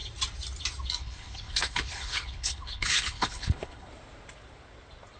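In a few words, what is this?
handling objects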